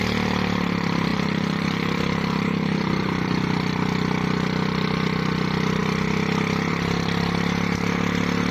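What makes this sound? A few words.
small engine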